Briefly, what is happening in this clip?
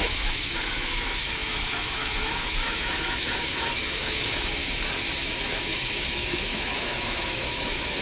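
1/6-scale FMS Jimny RC crawler driving over pine needles and dirt: a faint electric motor and gear whine that rises and falls with the throttle, over a steady hiss.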